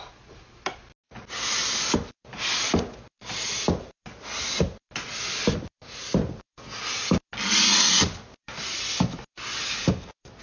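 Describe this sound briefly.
Books being slid along and tapped down onto a wooden shelf.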